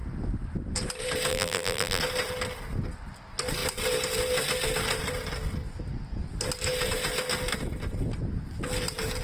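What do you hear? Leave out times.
Electric starter cranking a 1962 Gravely LI walk-behind tractor's single-cylinder engine in about eight bursts.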